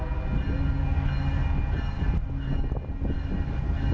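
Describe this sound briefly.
Union Pacific diesel freight locomotive passing close by.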